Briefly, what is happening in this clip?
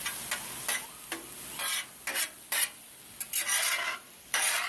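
Metal spatula scraping and pushing fried rice across a Blackstone flat-top griddle.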